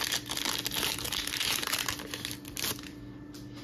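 A foil Pokémon booster pack wrapper being torn open and crinkled by hand: a dense crackling that dies down about three seconds in.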